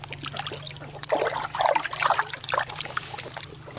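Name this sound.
water splashing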